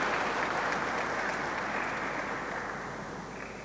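An audience applauding, the clapping dying away steadily until it has almost stopped near the end.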